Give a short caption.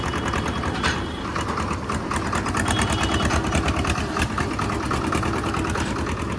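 Tractor's diesel engine running steadily under way, a fast even chugging heard from the driver's seat while it pulls a loaded trolley.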